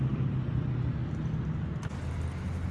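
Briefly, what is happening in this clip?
Steady low rumble of city traffic.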